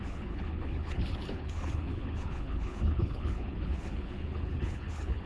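Sport-fishing boat's engine running with a steady low rumble, with wind buffeting the microphone. A single short thump about three seconds in.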